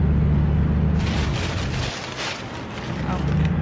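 A motor vehicle's engine idling with a steady low hum, which drops away about two seconds in and comes back about a second later.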